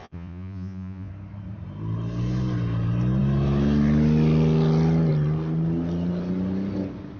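Sports car driving past while accelerating, its engine note climbing and swelling to a peak about four seconds in, then fading as it moves away.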